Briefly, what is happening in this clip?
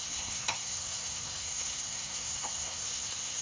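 Grated ginger, garlic and green chillies sizzling steadily in hot ghee, stirred with a wooden spatula, with occasional light clicks.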